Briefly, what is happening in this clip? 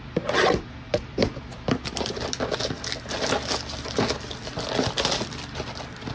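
The packaging of a 2022 Panini Diamond Kings trading-card blaster box crinkling and tearing as it is unwrapped by hand, in many sharp crackles and rustles.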